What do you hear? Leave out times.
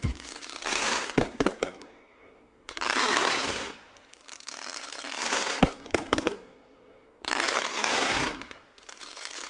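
Pyrocentury Mad Dog, a 25-shot, 30 mm fanned crackling firework battery, firing.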